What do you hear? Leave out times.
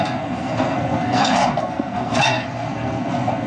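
Sheet-metal access door of a Carrier furnace knocking, clanking and scraping against the cabinet as it is worked into place, irregular sharp metal knocks throughout over a steady hum.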